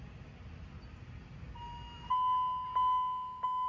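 Railway level-crossing warning bell ringing from the crossing signal's loudspeaker as the crossing activates for an approaching train. It starts faintly about two seconds in and then gives three clear dings, each dying away, about one and a half a second. A low traffic rumble lies under the start.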